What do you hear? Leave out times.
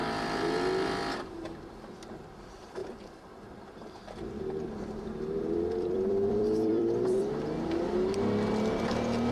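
Four-wheel drive's engine working through fresh snow: the revs rise and fall several times.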